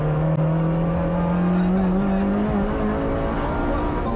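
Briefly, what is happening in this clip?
Rally car engine heard from inside the cockpit while driving a stage. It runs hard and steady.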